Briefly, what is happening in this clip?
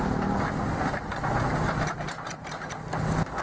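Excavator's diesel engine running steadily, with people talking over it.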